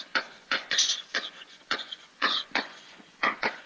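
Chalk writing on a blackboard: a faint, irregular run of short taps and scratches, about a dozen in four seconds.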